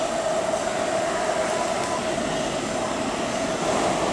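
MTR K-Train running in through the tunnel at high speed without stopping: steady rail rumble with a held tone, growing louder about four seconds in as it nears.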